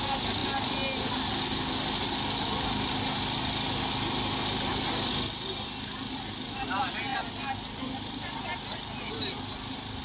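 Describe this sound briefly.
A steady engine hum runs under the chatter of a crowd.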